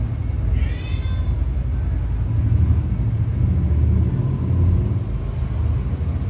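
A cat purring close to the microphone: a continuous low rumble that swells and eases every second or two. About half a second in, a cat gives one short high chirp.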